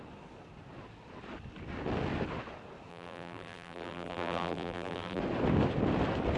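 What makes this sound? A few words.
wind noise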